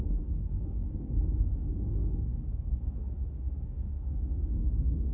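Steady low rumble of a car driving along a road: road and wind noise, fluctuating a little in level and growing louder right at the end.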